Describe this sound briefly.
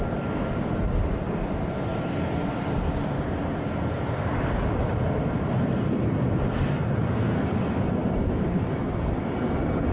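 Boeing 737 BBJ's CFM56-7 turbofan engines running as the jet taxis onto the runway: a steady jet hum with a thin high whine.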